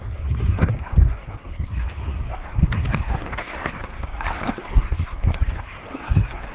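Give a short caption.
River water sloshing and splashing, with a few sharp splashes and irregular low rumbles of wind on the microphone.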